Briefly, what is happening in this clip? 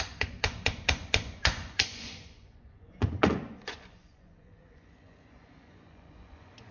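A hand tool working on the timing gears of a Ducati bevel-drive engine's crankcase.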